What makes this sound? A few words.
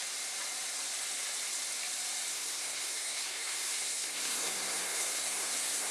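water tap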